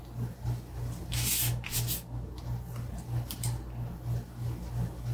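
Paper stickers being peeled and a sticker sheet being handled: a short rustle about one and a half seconds in, then a couple of softer rustles and a few light clicks. A low, steady hum runs underneath.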